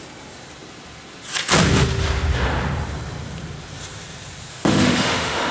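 Aerial fireworks shells going off at the firing racks: two loud booms about three seconds apart, each fading away slowly.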